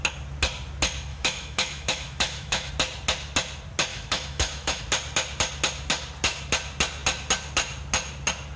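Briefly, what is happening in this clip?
Hammer tapping on a steel pipe held over a motorcycle crankshaft, driving the cam chain sprocket onto the shaft.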